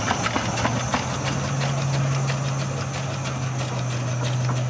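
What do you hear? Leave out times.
Small 600 mm narrow-gauge steam locomotive moving slowly past: rapid clanking of its rods and valve gear with steam hissing, loudest as it passes and easing as it moves away.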